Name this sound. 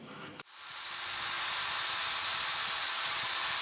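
power tool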